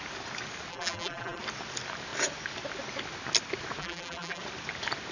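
A person eating with chopsticks from a bowl: a few short sharp clicks of the chopsticks against the bowl, the loudest nearly three and a half seconds in, and soft chewing over a steady low hiss.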